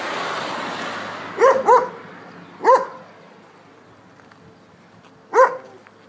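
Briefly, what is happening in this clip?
A dog barking in short, sharp barks, some single and some in quick runs of two or three, with long gaps between. A rushing noise swells and fades under the first few barks.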